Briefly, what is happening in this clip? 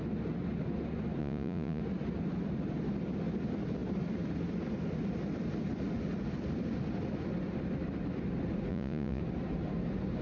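Automatic car wash machinery running, heard from inside the car as a loud, steady, low rumbling noise.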